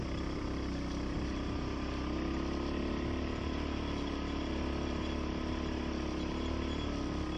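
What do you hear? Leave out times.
ATV engine running steadily under way, its pitch wavering up and down with the throttle.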